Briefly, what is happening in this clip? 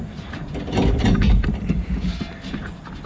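Homemade truck ladder rack made of steel network-rack rails clanking and rattling as it is shaken by hand to test how sturdy it is.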